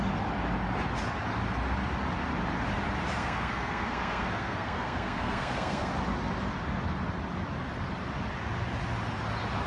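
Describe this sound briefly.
Street traffic on a city avenue.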